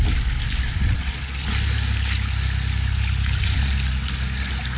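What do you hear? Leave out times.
Shallow floodwater running and trickling over a flooded trail, with a steady low wind rumble on the microphone.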